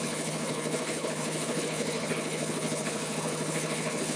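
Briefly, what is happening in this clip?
A motor running steadily at one constant pitch, with the high hiss of compressed air from a paint spray gun over it; the hiss drops out briefly a few times as the trigger is let go.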